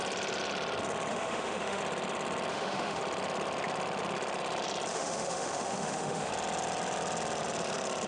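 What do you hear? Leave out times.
British Seagull Forty Plus single-cylinder two-stroke outboard running in a test tank of water.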